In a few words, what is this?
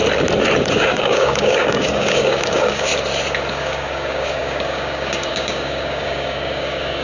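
paintball gun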